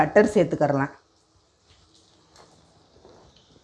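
Butter melting in a hot nonstick kadai: a faint sizzle with a few small crackles, starting a little after the first second.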